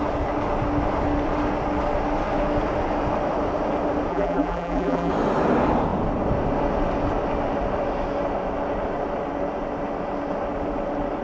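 An Engwe Engine Pro e-bike coasting downhill at about 16 mph: a steady rush of wind and tyre noise with a steady hum running under it, while its regenerative braking recharges the battery. An oncoming car passes about five seconds in, briefly swelling the noise.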